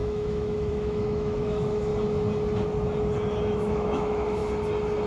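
Inside a TW 6000-series Hannover light-rail car running along the track: a low, steady rolling rumble with a constant high hum from the car's electrical equipment.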